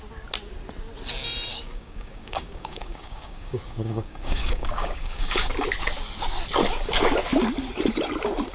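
Baitcasting reel being wound in as a lure is retrieved, with two sharp clicks about two seconds apart. From about halfway there is a louder stretch of water splashing and sloshing at the surface.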